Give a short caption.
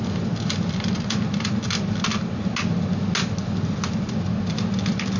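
Irregular light clicks and ticks of hands working a screw and the plastic bottom case of a Dell 1545 laptop.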